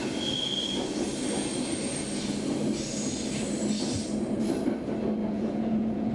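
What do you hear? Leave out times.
Stockholm Metro C6 subway car pulling away from a station.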